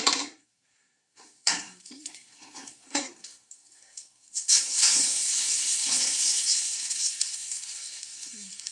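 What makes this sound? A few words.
stirring pot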